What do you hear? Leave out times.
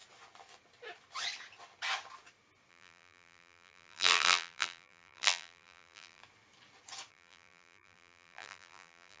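Packing tape pulled off the roll in several short pulls while a cardboard shipping box is sealed, with quieter rustling and handling in between.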